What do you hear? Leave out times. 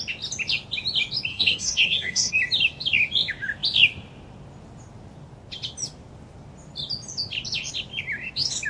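A songbird singing long phrases of rapid, high twittering notes.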